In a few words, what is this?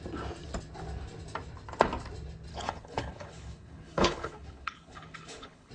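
servo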